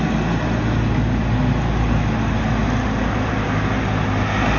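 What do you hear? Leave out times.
Bobcat 331 mini excavator's diesel engine running steadily as it digs, its low hum stepping up and down as the arm works.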